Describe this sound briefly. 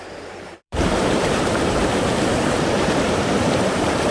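Stream water rushing steadily.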